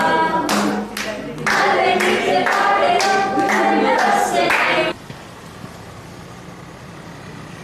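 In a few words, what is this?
clapping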